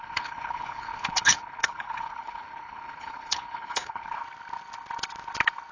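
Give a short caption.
Sped-up sewing-room handling sounds: scattered quick clicks and rustles as fabric is worked.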